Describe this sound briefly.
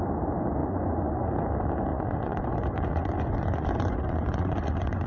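SpaceX Starship prototype's rocket engines during liftoff and climb: a loud, steady, deep rumble that grows a little louder.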